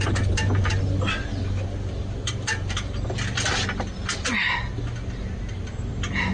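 Scattered light knocks, taps and short scrapes of a cement board being handled and fitted by hand against a timber frame, over a steady low hum.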